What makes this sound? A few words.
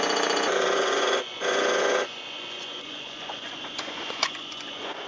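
surfacing machine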